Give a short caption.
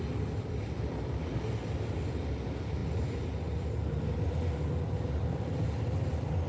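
Electric commuter train running through a tunnel, heard from inside the car.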